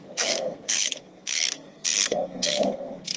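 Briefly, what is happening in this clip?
Hand socket ratchet worked back and forth in quick strokes.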